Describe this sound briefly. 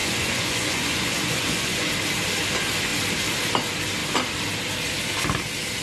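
Pork ribs, corn and bell pepper sizzling steadily in a frying pan, with a metal spatula clicking and scraping against the pan now and then as the food is stirred.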